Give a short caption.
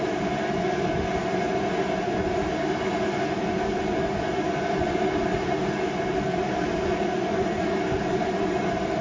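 Steady machine hum with fixed pitches, running without change at an even level.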